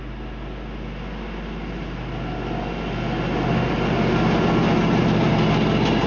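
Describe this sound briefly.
Yellow self-propelled track maintenance machine passing on the rails.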